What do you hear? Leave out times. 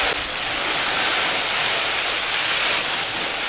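Grain pouring from a woven sack into a wooden mill hopper.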